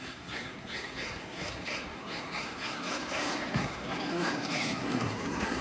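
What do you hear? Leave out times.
Electric motors of radio-controlled trucks whining, gliding up and down in pitch as they speed up and slow down.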